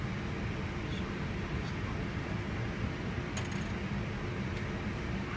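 Steady rumble and air hiss of an Airbus airliner's cockpit while the jet taxis onto the runway. A short rattle of clicks comes a little past halfway as the sun visor is moved.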